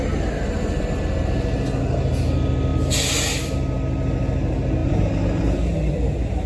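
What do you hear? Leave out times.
Hybrid-electric city bus running as it pulls away and turns close by, its engine a steady low rumble.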